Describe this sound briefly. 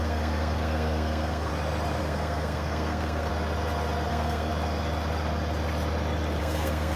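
A conveyor belt and a Bobcat S70 skid-steer loader running together.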